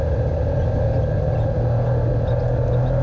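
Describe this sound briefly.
Engine of a side-by-side off-road vehicle running steadily under way, an even drone with no marked revving.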